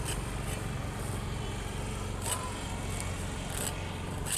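Dry fibrous leaf-base sheath of a palm tree crackling and snapping in a few short, sharp tears as it is pulled away by hand, the loudest about two and a half seconds in and just before the end, over a low steady hum.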